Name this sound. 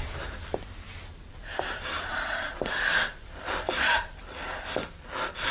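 breathing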